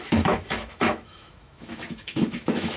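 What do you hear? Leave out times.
Hard plastic toy parts being handled.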